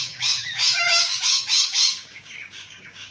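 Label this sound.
cockatoo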